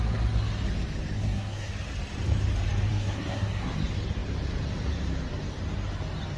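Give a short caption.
Street traffic.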